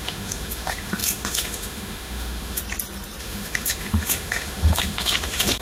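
A crab-eating macaque chewing and biting soft fruit: faint, scattered wet clicks and smacks, coming more often and a little louder near the end.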